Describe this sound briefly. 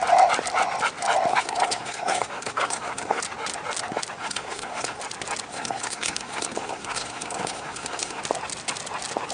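Two golden retrievers panting as they walk, with a steady patter of quick clicks that fits their claws on the asphalt.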